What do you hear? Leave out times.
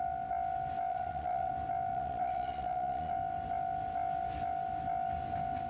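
JR Freight ED76 electric locomotive passing at a level crossing, hauling a long container train, its wheels clattering over the rail joints as the wagons roll by. Over it the crossing's warning bell rings with a steady repeating ding-ding.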